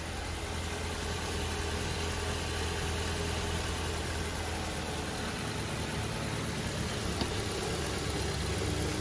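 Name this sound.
car engine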